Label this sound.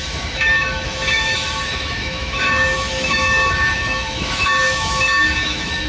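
steam locomotive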